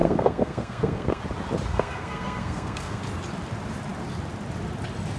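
Street traffic: a steady low rumble of passing vehicles, with a brief high-pitched tone about two seconds in.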